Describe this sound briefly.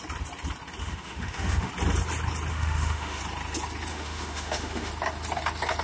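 Massey Ferguson 7250 DI tractor's three-cylinder diesel engine running as it pulls a Redlands round baler through straw, with clicks and rattles from the baler's mechanism.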